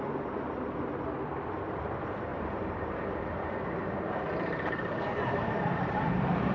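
Steady background noise with faint, indistinct voices, growing louder over the last few seconds.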